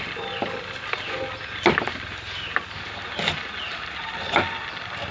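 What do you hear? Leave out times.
Kitchen knife chopping a root on a round wooden chopping board.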